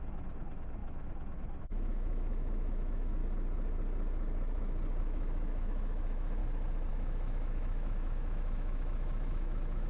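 Heavy truck's diesel engine idling steadily, heard from inside the cab, with a brief break about one and a half seconds in.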